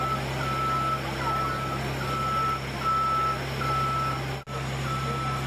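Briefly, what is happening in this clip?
Scissor lift raising its platform: its motion alarm beeps steadily and evenly over the low, steady hum of its drive.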